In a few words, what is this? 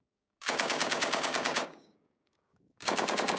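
machine gun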